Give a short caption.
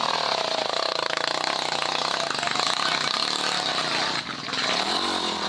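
Dirt bike engine revving up and down repeatedly as the bike climbs a steep, muddy trail.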